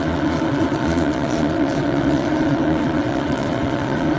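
A steady machine hum with a constant low tone, like a motor running without change.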